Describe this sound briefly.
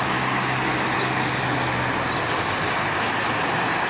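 Steady road traffic noise.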